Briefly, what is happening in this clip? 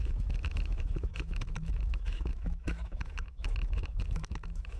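Loud rumbling wind buffeting and handling noise on an action camera carried in a running dog's mouth, with many small knocks and scrapes against the camera housing.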